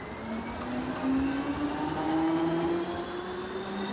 Sound effects > Vehicles
Tram's sound 5
city, field-recording, tram